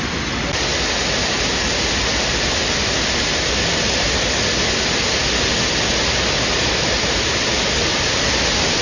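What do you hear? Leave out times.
Rushing whitewater of a high river pouring through a dam's spillway gates and churning in the rapids below, a steady loud rush.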